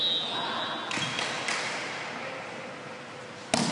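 A high squeak at the start, then one sharp smack of a volleyball being hit about three and a half seconds in, echoing in the gym hall.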